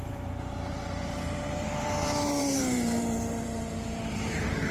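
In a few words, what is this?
police siren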